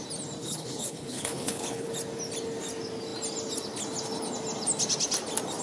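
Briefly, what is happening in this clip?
Several songbirds chirping and singing together, short high calls and trills overlapping one another, over a steady low background hiss.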